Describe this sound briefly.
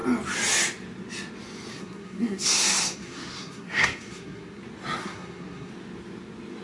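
A man breathing hard during burpees.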